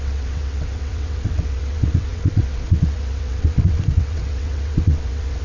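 Computer keyboard keystrokes: about a dozen dull, irregular taps, bunched around the middle, as a word is typed. A steady low electrical hum sits underneath.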